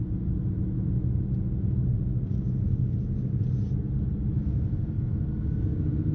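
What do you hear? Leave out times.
Audi R8 V10 Plus's naturally aspirated V10 heard from inside the cabin, pulling away gently at low revs and low speed. The note rises and falls in pitch a few times as it moves up through the first gears.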